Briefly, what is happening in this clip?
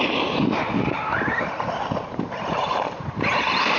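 Brushless-powered Traxxas Stampede 4x4 RC monster truck (Castle Mamba Monster 2 motor and speed controller) driving on gravel: the electric motor whines up and down and the tyres crunch over the stones.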